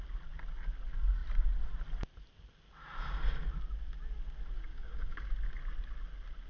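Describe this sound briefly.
Wind buffeting a kayak-mounted action camera's microphone, with water sloshing at the hull.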